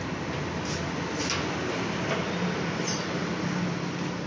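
Electric cement mortar mixer running: a steady motor hum, with a few light clicks and a short high squeak about three seconds in.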